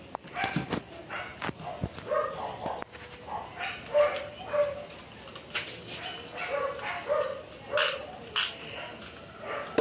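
Plastic clicks and rattles of a toy Beyblade launcher being handled and loaded, with a dog barking in short calls at intervals through the second half.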